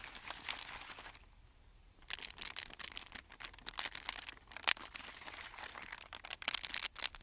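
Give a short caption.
Brush and palette work on paper sped up in a time lapse: a dense run of scratchy clicks and crackles.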